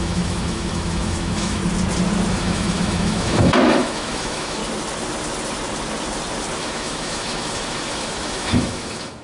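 A shower curtain yanked open along its metal rod gives one sharp, loud rattling scrape about three and a half seconds in. Under it is a steady hiss with a low hum, which turns quieter after the pull, and a soft knock comes near the end.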